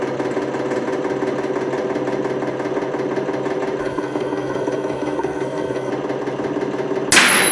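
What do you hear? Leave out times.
Hydraulic press pump motor running steadily as the ram presses down on a pair of Knipex combination pliers.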